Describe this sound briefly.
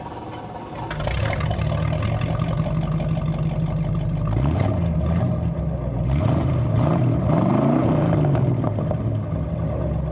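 A 1967 Buick Riviera's 430 cubic-inch V8, heard at the tailpipe, starts on a flooded carburetor.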